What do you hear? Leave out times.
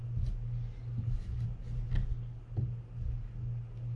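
Scattered light clicks and taps of small parts and tools being handled during a fishing reel rebuild, a few at a time.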